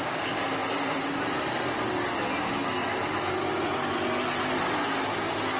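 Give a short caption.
A field of dirt-track race cars' V8 engines running hard together around the oval, one loud continuous mass of sound. The engine pitch keeps rising and falling as cars go by.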